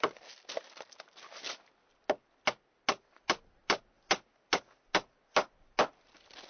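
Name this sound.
knocking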